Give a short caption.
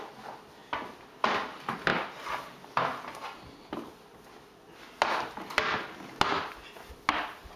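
Hockey stick blade clacking and knocking against a hardwood floor during indoor stickhandling and shooting, in uneven flurries of sharp knocks with short lulls.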